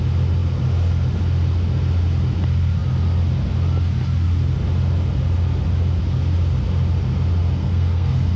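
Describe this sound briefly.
Motorboat engine running steadily at speed, a loud unchanging low drone, under the rush of water churned up in the wake.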